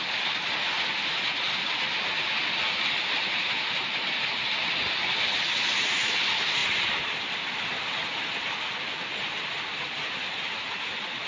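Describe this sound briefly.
Steady rain falling, an even hiss with no breaks.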